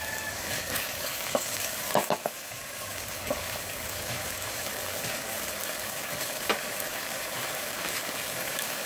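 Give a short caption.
Corn kernels with minced pork and carrot sizzling in a metal wok while a wooden spatula scrapes and tosses them.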